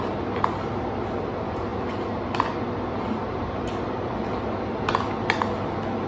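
Chopsticks clicking and tapping against a clear plastic food container while eating crumbly rice, a few scattered light clicks over a steady room hiss.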